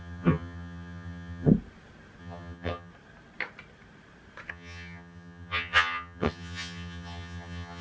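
Wrapped sandwich halves set down on a wooden cutting board with two dull thumps. Then a plastic lunch box is handled, with light clicks of its lid and container, and the rustle of paper wrapping as the sandwiches are pushed into the box.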